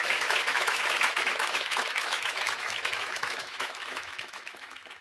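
Audience applauding: a dense patter of many hands clapping that dies down over the last couple of seconds, then cuts off suddenly.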